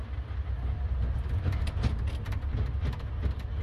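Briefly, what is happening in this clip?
Land train running along a paved promenade, heard from its open carriage: a steady low engine rumble with frequent rattles and clicks from the carriage as it rolls.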